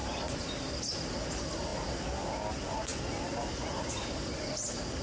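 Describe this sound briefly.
Outdoor ambience: a steady high-pitched insect drone with short bird chirps scattered through it, and a couple of sharp clicks.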